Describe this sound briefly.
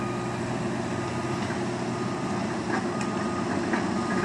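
Diesel engine of a tracked hydraulic excavator working steadily.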